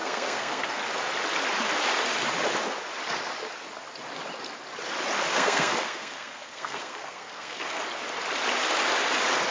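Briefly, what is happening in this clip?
Wire hand whisk stirring a thick, creamy ice cream mixture in a glass bowl.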